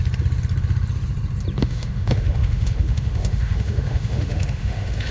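A small engine running steadily at idle, a low pulsing rumble, with faint voices in the background.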